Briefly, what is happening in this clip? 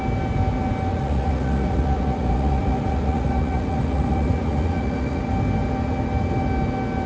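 John Deere combine harvester with a MacDon draper header running while it cuts wheat.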